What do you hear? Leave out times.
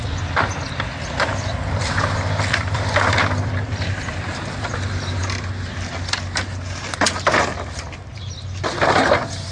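An engine running steadily.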